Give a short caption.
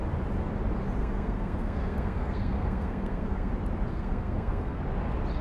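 Steady low rumble of city traffic, with a few faint, short high chirps.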